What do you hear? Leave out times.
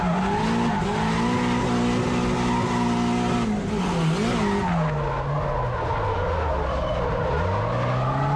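Turbocharged SR20DET four-cylinder of a Nissan Silvia drift car, heard from inside the cabin.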